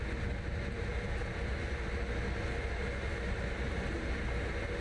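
Steady, loud low drone of a running engine with a steady hum over it, unchanging throughout.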